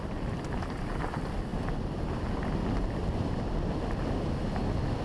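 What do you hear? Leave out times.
Wind rushing over the microphone of a mountain bike rider's camera, mixed with the bike's tyres rumbling over a dirt trail.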